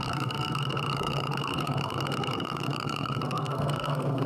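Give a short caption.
Harley-Davidson motorcycle running at a steady speed, an even engine note mixed with rushing road and wind noise.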